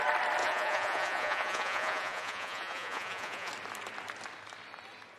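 Arena crowd applauding after a skater is announced, dense clapping with a few cheers, loudest at the start and dying away.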